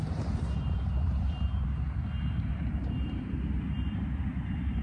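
Riding lawnmower engine running steadily with a low drone, with a faint short high chirp repeating a little more than once a second.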